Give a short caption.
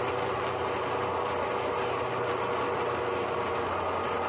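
Motorcycle engine running steadily at highway cruising speed, heard from the bike itself.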